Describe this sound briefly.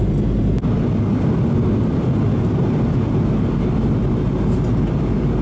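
Steady, even roar of cabin noise inside a jet airliner in flight, the engines and rushing air blended into one deep hum.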